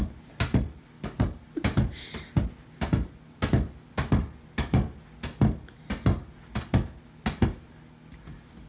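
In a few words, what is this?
thumps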